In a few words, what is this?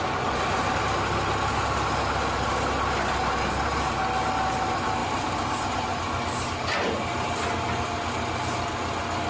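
tractor engine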